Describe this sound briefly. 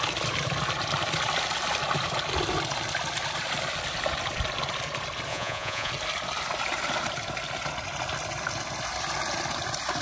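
Spring water pouring steadily from a pipe outlet and splashing into a shallow pool.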